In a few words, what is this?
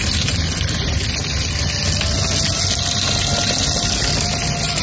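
hose spray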